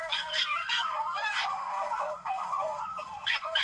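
A pack of beagles baying in full cry: many short, overlapping yelps and drawn-out bays one after another. This is hounds giving tongue while they run a rabbit's scent.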